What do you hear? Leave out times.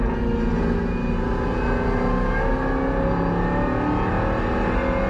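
Holden VY Commodore's LS1 V8 engine heard from inside the cabin at racing pace on track, its pitch climbing and falling again and again through the revs.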